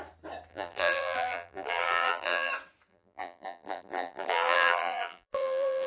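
Chickens clucking and calling, with a rooster crowing. About five and a half seconds in the sound cuts off abruptly and a long, steady crow note begins.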